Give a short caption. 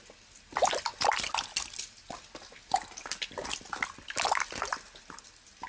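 Water drops dripping into holes in cold snow, falling irregularly, singly and in quick clusters, each drop a short sharp plop with a brief pitched ring.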